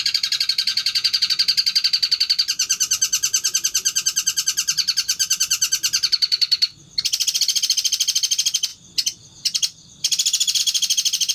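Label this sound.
shrike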